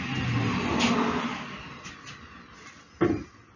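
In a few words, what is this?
jointer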